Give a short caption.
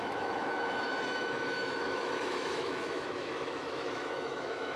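Approaching diesel locomotive running with a steady high whine over a broad engine noise.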